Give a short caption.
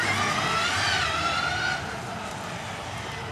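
Electric rallycross car's drive motor and gearbox whining, the pitch rising and falling with throttle and speed through a corner.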